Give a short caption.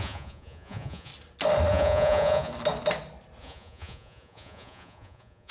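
Electric winch motor whirring in three short runs, each with a steady whine, as it pulls on a chain.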